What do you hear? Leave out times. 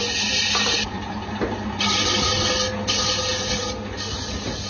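A hand-held cutting tool scraping grooves into a metal pan spinning on a lathe, over the steady hum of the lathe.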